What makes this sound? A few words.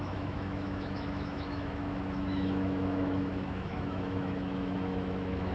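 engine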